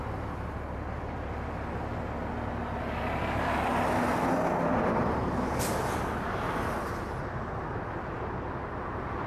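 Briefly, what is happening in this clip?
Heavy trucks running in traffic.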